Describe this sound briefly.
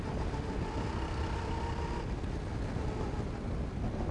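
A 9-horsepower go-kart engine running hard under load, heard from on board. Its pitch rises and falls as the throttle is worked through the corners, over a steady dense rumble of engine, tyre and wind noise.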